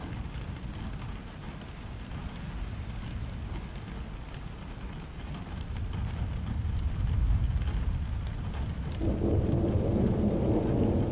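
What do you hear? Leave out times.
Steady rain falling.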